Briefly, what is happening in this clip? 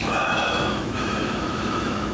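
A man breathing hard through his mouth and nose, with three heavy gasping breaths.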